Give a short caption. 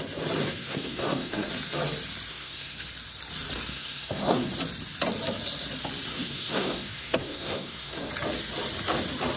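Thick steaks sizzling on hot grill grates, a steady hiss, with a metal spatula now and then scraping and tapping against the grates as the steaks are lifted to check them.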